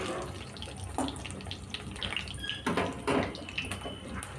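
Potato bread rolls deep-frying in oil in a kadhai on low heat: a steady bubbling and crackling, with a few light clinks of a metal slotted spoon against the pan.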